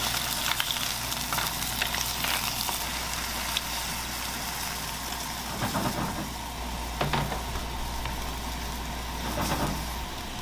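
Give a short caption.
Seafood risotto broth with mussels and prawns boiling hard in a frying pan over a gas flame, a steady bubbling sizzle over a low hum.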